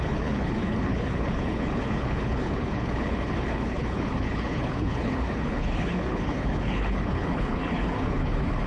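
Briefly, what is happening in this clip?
Steady low rumble of a car engine and cabin noise, heard from inside a car that idles and creeps forward slowly.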